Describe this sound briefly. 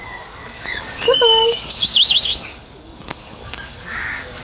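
A white cockatoo calling.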